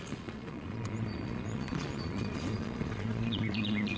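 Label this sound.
tackling dummy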